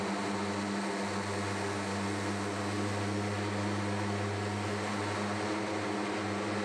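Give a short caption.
Handheld thermal fogging machine, its pulse-jet engine running steadily with a loud, low buzzing drone as it blasts out insecticide fog.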